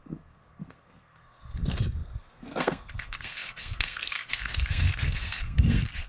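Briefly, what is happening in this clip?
Small stones being scraped and picked off a spray-painted board and rattled into a metal can, with irregular clattering and knocks.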